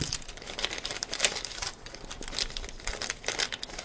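Thin clear plastic bag crinkling and crackling irregularly as small items are pulled out of it by hand.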